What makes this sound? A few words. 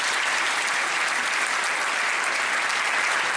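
audience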